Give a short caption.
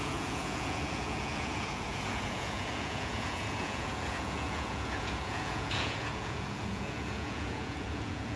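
Road traffic: the engines of a queue of trucks and cars running.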